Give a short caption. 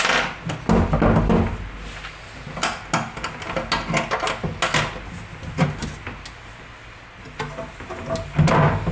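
Light metallic clinks and small knocks.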